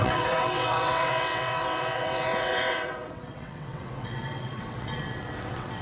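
A Metra diesel locomotive's air horn sounds one long blast of about three seconds, several tones held together, and cuts off. The train then rumbles past with clicking wheels and short high dings from the crossing bell.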